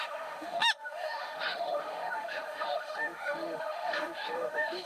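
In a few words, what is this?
goose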